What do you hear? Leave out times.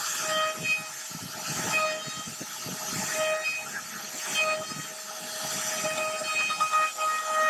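CNC router spindle carving a relief pattern into a wooden board. A high whine swells and fades again and again as the cutter bites, over the rasping hiss of the cut.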